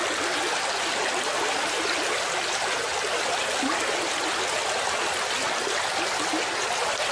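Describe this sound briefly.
Steady rushing noise like running water, with small gurgling flecks.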